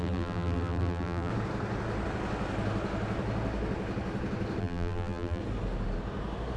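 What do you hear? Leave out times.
Street traffic: a steady low engine rumble from vehicles, slowly growing louder.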